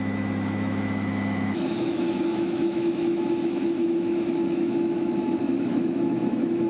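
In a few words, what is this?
fire truck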